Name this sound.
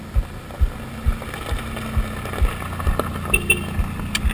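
heartbeat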